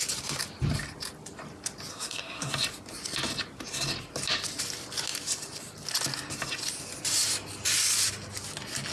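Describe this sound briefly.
Paper being folded and creased by hand into a paper plane.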